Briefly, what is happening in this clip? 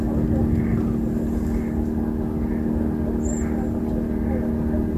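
Steady low mechanical hum of an engine running at an unchanging pitch.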